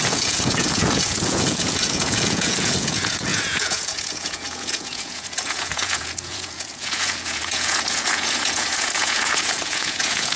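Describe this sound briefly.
A Chalo dog sulky rolling behind a trotting dog over a dirt and gravel trail.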